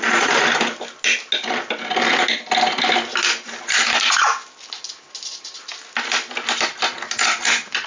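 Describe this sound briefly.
Drawknife shaving a wooden axe handle held in a vise.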